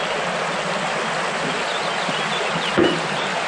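Steady rush of a shallow, rocky mountain stream flowing over stones, with one sharp knock about three seconds in.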